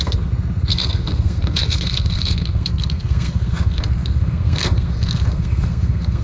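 Light clicks, taps and scrapes of a metal-framed window screen being worked back into its window frame, over a steady low rumble.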